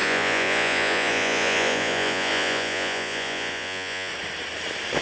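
A 'magic tree' ground fountain firework spraying sparks with a steady hiss that eases slightly toward the end.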